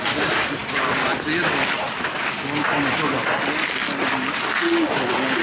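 Indistinct voices of several people talking at a distance, with footsteps on a dirt path as a group walks.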